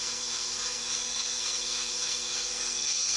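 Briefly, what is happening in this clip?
Small metalworking lathe running under power while boring out a hole, a steady motor hum with a high whine.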